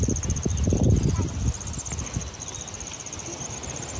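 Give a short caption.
Insects, crickets by their sound, trilling steadily: a fast, finely pulsed high trill.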